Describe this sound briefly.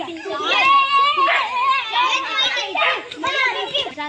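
A group of children's high voices calling and shouting over one another as they play a group game.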